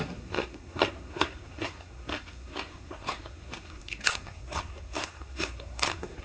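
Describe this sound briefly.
Close-miked chewing of a mouthful of crispy battered fried mushroom.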